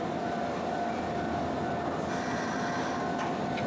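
Nankai commuter trains standing at a station platform, giving off a steady whine from their onboard equipment. A brief high hiss comes about two seconds in, and a couple of short clicks follow near the end.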